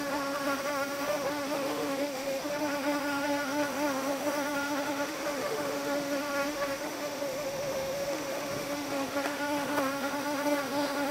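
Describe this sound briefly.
Flying insects buzzing close by: a steady, wavering hum.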